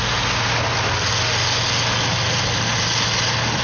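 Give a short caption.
Heavy diesel engine of earthmoving machinery running under steady load, its low hum stepping slightly in pitch a few times.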